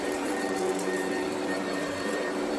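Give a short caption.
Oreck XL upright vacuum cleaner running on carpet.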